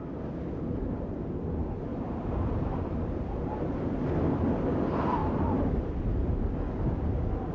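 Steady low rushing noise, like wind or surf, with faint brief whistling tones about four and a half seconds in.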